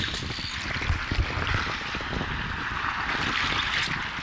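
Wind on the microphone and sea water lapping at the shore, a steady rushing noise, with two short low thumps a little after a second in.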